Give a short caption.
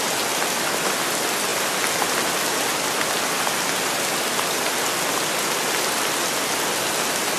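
Steady hiss of heavy rain pouring onto pavement and parked cars.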